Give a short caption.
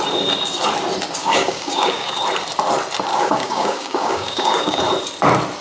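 Wooden spatula stirring thick, nearly set rice phirni in a kadhai: an irregular run of scrapes, squelches and knocks against the pan.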